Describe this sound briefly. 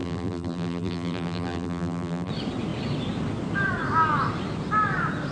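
Birds calling in the trees.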